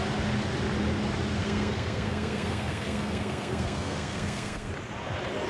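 Flyboard in flight: the steady drone of the engine pumping water up the hose to the board, under the rush of its water jets.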